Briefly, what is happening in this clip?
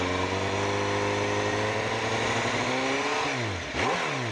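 Honda CBR1000RR-R SP's inline-four revved in neutral through an Akrapovič exhaust.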